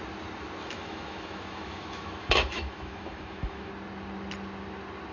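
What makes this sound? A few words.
pan lid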